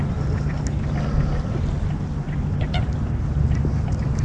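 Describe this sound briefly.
Waterfowl calling from the pond.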